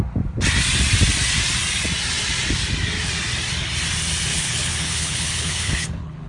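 Pressure-washer snow-foam lance spraying foam onto a car with a loud, steady hiss. A short burst comes first, then a long spray that stops for about a second near the end and starts again.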